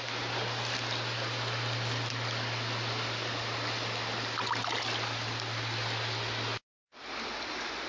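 Shallow stream running close to the microphone, with a few short splashes about four and a half seconds in as a hand goes into the water; a steady low hum runs underneath, and the sound cuts out for a moment about six and a half seconds in.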